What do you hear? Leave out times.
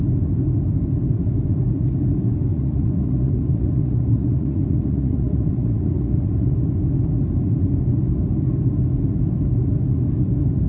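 Steady cabin rumble of a Boeing 757-300 airliner in flight: engine drone and airflow noise heard from inside the passenger cabin, unchanging throughout.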